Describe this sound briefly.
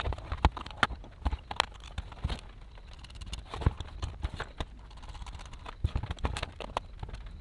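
Irregular clicks and knocks of plastic modular switches, small screws and nuts being handled and fitted into a laminate switchboard sheet on a tabletop.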